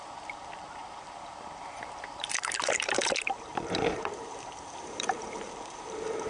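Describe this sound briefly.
Muffled water sound picked up by a camera held underwater in shallow sea.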